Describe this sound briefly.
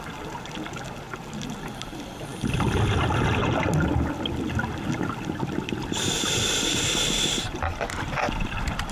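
Scuba diver breathing through a regulator underwater: irregular bursts of exhaled bubbles.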